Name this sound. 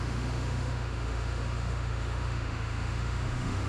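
truck engine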